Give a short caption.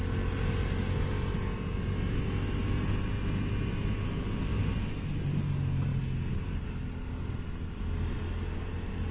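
Motorcycle engine running steadily at cruising speed through a series of bends, with wind rushing over the helmet-mounted microphone.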